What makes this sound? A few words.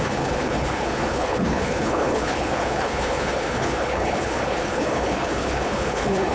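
room tone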